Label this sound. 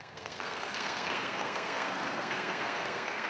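applause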